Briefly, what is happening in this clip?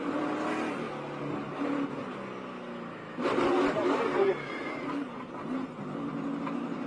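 In-car audio from a NASCAR stock car's V8 as it slides through the infield grass after a wreck: low engine note under a steady rush of noise.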